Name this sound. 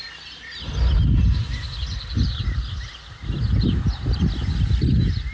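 birds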